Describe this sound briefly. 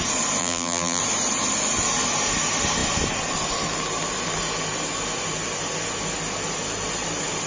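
Steady machine noise: an even whirring hiss with a low electrical hum underneath, running without a break.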